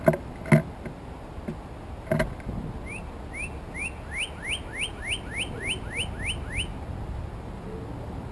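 Three sharp knocks in the first two and a half seconds, then a northern cardinal singing a run of about a dozen quick upslurred whistles, about three a second.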